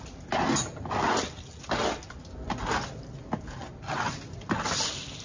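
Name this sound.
broom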